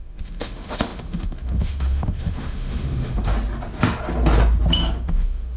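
Unpacking noises: a plastic welding mask and its dark glass filter pane handled over a cardboard box, with irregular rustling, knocks and scrapes, and a brief squeak about five seconds in.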